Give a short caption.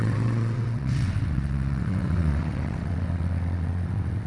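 1977 Harley-Davidson Electra Glide's carbureted shovelhead V-twin, built up to 93 cubic inches, running and being revved. It pulls away with rising sweeps as it goes up through the gears.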